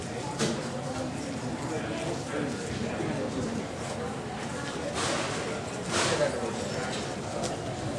Restaurant Lightly Busy